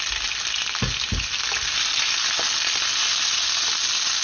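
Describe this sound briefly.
Beef, bamboo shoots and garlic sprouts sizzling in a hot non-stick frying pan while being stir-fried with wooden chopsticks, which knock against the pan now and then.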